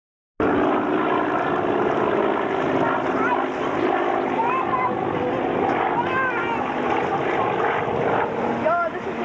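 Twin-engine Aero Commander flying past with the steady drone of its propeller engines, which cuts in abruptly about half a second in.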